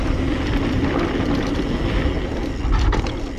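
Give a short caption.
Downhill mountain bike rolling fast over a gravel and rock trail: tyres crunching over loose stones, with a constant rattle and clatter from the bike over the bumps and wind rushing on the helmet-mounted microphone.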